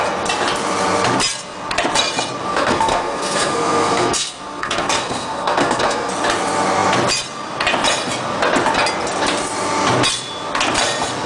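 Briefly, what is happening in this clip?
Automatic wire-forming machine running, making metal fittings from wire.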